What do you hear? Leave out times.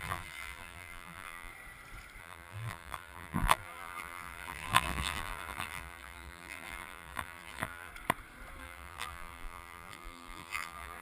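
Seawater sloshing and splashing against a camera held right at the surface in shallow surf, with irregular sharp splashes.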